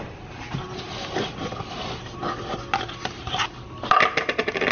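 Cardboard oat canister being handled and its plastic lid pulled off, with soft rustling and small clicks. About four seconds in there is a sharp knock, followed by a quick run of clicks.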